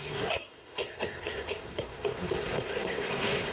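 A woman's stifled giggle: after a brief held breath, a quick run of short breathy laugh bursts, about four a second.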